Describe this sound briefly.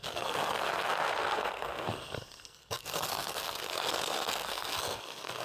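Lavender-filled fabric doll rubbed and brushed against the ears of a binaural microphone, right up close.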